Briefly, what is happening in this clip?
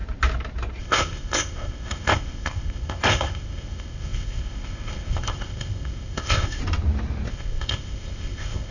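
Plastic snap clips on a laptop's palmrest cover clicking and snapping loose as it is pried off with a plastic pry tool. The clicks come irregularly.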